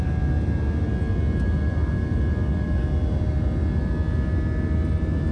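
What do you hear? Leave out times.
Airliner cabin noise: a steady, loud low rumble of the engines and rushing air.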